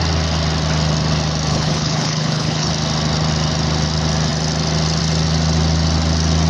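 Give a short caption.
Diesel engine of a GE 80-ton center-cab switcher locomotive, a Cummins, running steadily under load as it pulls the train. It is working on only one of its two engines after the other failed.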